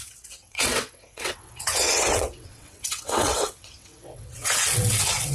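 Close-up eating sounds: a run of about six separate crunching bites and chewing noises, with a steadier low hum near the end.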